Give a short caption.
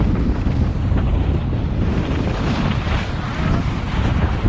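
Wind buffeting the action-camera microphone while skiing downhill, a steady low rumble. Over it, the hiss and scrape of skis carving over firm groomed snow, swelling with each turn.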